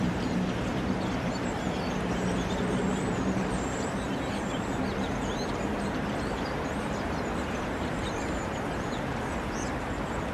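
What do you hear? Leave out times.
Steady outdoor background rumble.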